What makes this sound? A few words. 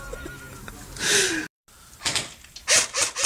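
airsoft gun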